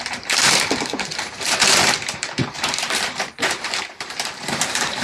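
Crinkly plastic Doritos chip bag rustling in several short bursts as it is tugged open, then tortilla chips sliding out into a glass dish near the end.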